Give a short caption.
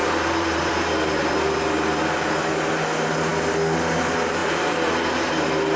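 Shark DuoClean upright vacuum cleaner running on carpet as it picks up dog hair and tumble-dryer lint.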